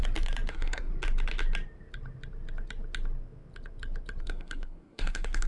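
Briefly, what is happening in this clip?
Typing on a JKDK Shark60 mechanical keyboard fitted with TTC Gold Pink 37g linear switches and GMK Merlin keycaps: quick runs of key presses.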